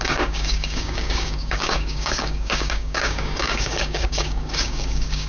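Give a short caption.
A deck of large, stiff cardboard tarot cards being shuffled by hand: an irregular run of flicking, rustling card clicks.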